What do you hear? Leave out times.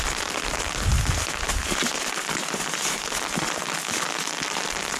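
Steady rain falling in a conifer forest: a dense, even hiss of many small drops striking foliage and ground. Low rumbles come and go.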